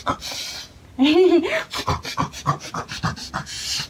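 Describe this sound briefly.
A woman and her baby playing close together: short breathy huffs and small clicks.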